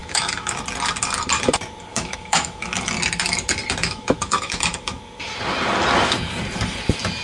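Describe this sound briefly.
K'nex ball machine running: plastic balls clicking and rattling along the plastic tracks and motor-driven lifts in irregular bursts, over a faint steady hum.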